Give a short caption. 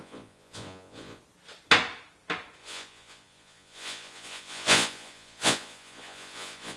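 Foil wrappers of trading-card packs crinkling and being torn open, in irregular bursts of sharp crackling with short pauses.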